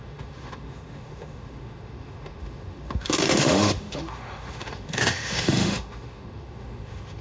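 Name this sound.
cordless drill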